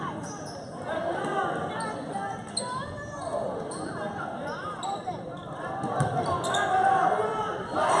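A basketball bouncing on the gym floor during play, with many voices of players and spectators echoing in the hall. About seven and a half seconds in, the crowd noise swells suddenly louder.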